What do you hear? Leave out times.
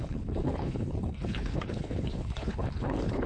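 Wind buffeting the microphone over the irregular rustle and slap of a wet nylon trammel net being hauled hand over hand over the boat's side.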